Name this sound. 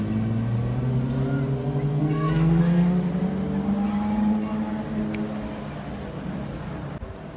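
motor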